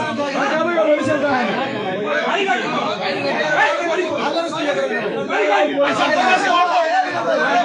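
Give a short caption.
Several people talking at once in continuous, overlapping chatter, with no pause.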